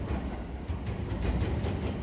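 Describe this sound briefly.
A JR Shikoku train passing close by, its wheels clattering over rail joints.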